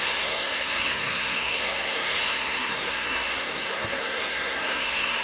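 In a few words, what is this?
electric mixer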